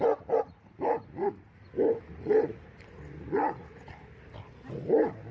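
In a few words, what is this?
dog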